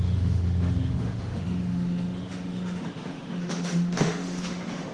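Cardboard box flaps being folded shut, with dry scraping and rustling of corrugated cardboard and a few louder scrapes near the end. A steady low hum and faint bird chirps sit underneath.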